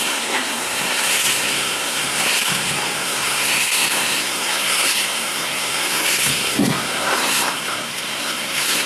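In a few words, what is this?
cement mixer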